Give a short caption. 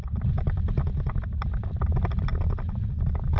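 Car driving over a rough, rocky dirt road, heard from inside the cabin: a continuous low rumble from the engine and tyres, with constant irregular rattles and knocks as the car jolts over the bumps.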